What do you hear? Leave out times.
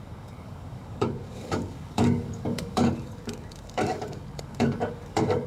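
Cooking utensils knocking and clinking, about a dozen irregular strikes, some with a short ringing tone, over a steady background noise.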